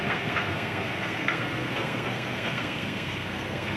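Malwa paddy thresher running under load while threshing paddy: a steady mechanical drone and rattle with a few short clatters.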